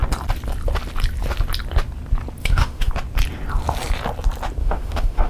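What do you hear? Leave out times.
Close-miked chewing of a full mouthful of chicken biryani rice and onion raita: a dense run of wet lip smacks and mouth clicks, with a few crunchier stretches.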